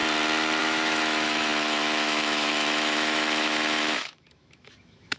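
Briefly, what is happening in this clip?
Milwaukee M12 cordless drill boring into a concrete footing for an anchor, running at steady full speed in three long runs.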